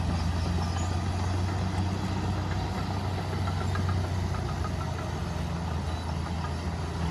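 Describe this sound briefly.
LiuGong B160C crawler bulldozer's diesel engine running under load as it pushes earth.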